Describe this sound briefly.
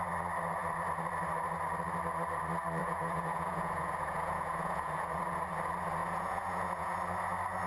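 350 QX quadcopter's electric motors and propellers running, heard from its onboard camera as a steady buzzing whine.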